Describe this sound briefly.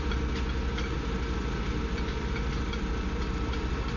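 Construction machinery engines running steadily at a concrete pour.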